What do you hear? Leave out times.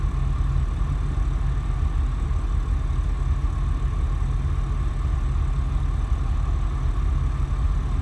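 A motor yacht's twin diesel engines running steadily at low speed while manoeuvring: a constant low drone that does not change.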